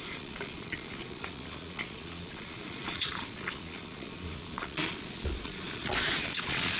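A person eating close to the microphone: faint chewing with scattered crunchy bites and mouth clicks, sparse at first and coming thicker and louder over the last two seconds.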